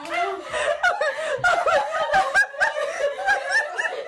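Several women laughing together, their voices overlapping in bursts of giggles and chuckles.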